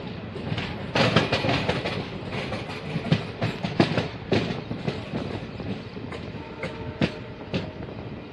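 A train running along the track, heard from a carriage window. A steady rumble is cut by irregular sharp clicks as the wheels cross rail joints, with a louder stretch about a second in.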